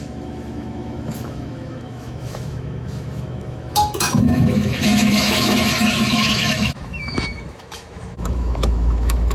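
Toilet flushing: a loud rush of water begins about three and a half seconds in and lasts about three seconds.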